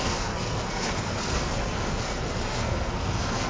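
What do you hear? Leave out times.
Hurricane-force wind and driving rain rushing steadily around a vehicle, mixed with the vehicle's own engine and road noise.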